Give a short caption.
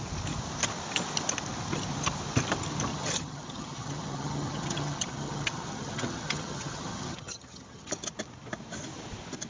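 Metal clinking and rattling of a four-way lug wrench and steel wheel lug nuts, with scattered clicks and knocks.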